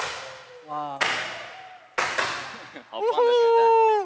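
Confetti cannons going off, two sharp bangs about two seconds apart, each trailing off in a hiss over about a second. Voices call out between them, and a long held 'ah' follows near the end.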